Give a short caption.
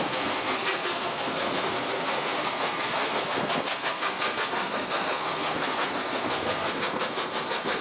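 Vintage passenger train running along the track, heard from an open carriage window: steady wheel-on-rail rumble with a continuous fast clatter.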